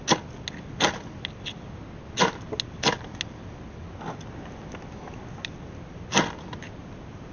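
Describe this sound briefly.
A steel scraper is struck down a magnesium fire-starter rod again and again, over a dozen short rasping scrapes at uneven intervals, throwing sparks onto wood shavings.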